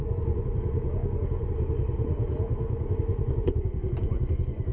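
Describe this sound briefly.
Side-by-side UTV engine running loud and steady.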